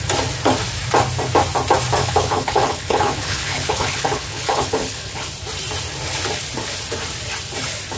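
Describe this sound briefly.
A wooden spatula scraping, pressing and tapping semolina and mashed potato around a non-stick frying pan in irregular strokes, over a light sizzle of ghee as the suji roasts until fragrant. A steady low hum runs underneath.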